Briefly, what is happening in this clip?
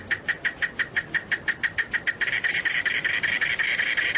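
Male cicada singing with its tymbals.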